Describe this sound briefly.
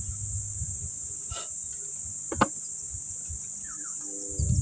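A steady, high-pitched chorus of insects buzzing continuously.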